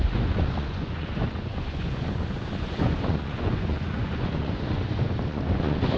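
Wind rushing over a head-mounted GoPro's microphone while skiing downhill at speed, a steady low buffeting. Under it, the hiss of skis sliding on snow, swelling about five and a half seconds in.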